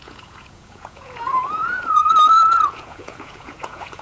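Children's feet splashing through shallow rain floodwater, with a child's long, high-pitched squeal starting about one and a half seconds in and breaking off near three seconds, the loudest sound.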